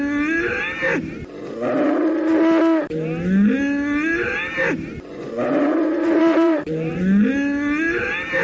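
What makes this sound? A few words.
bull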